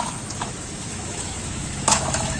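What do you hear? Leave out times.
Liquid sloshing and splashing as a plastic scoop is worked through a plastic cooler bucket of iced coconut drink.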